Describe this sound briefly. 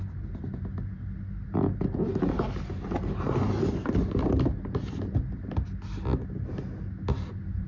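Cardboard box being handled and turned over: hands rubbing and scraping on the cardboard in several bouts.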